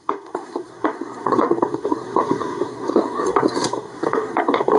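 A dog working the pieces of a wooden dog puzzle toy with its mouth and nose, making irregular wooden clicks and knocks.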